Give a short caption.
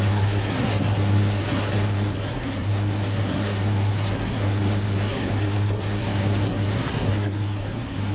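Motorboat engine running steadily at speed, a low drone with a slight regular pulse, over the rush of the wake and wind buffeting the microphone.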